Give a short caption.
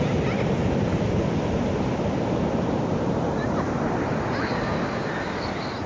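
Small waves washing up and back over a sandy beach.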